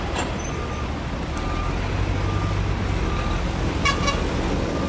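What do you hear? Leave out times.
Heavy diesel construction machinery running.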